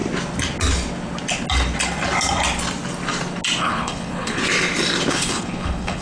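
A metal spoon and chopsticks clinking and scraping against a black ttukbaegi pot of gomtang, in irregular sharp clicks about a second apart, with quieter eating sounds as spoonfuls are taken.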